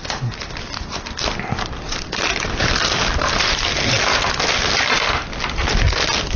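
Clear plastic zip-lock bag crinkling as it is pulled open and handled, faint at first and louder and busier from about two and a half seconds in.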